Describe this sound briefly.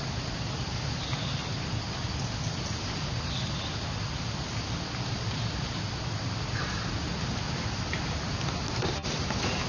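Outdoor ambience: a steady high insect drone over a low even rumble.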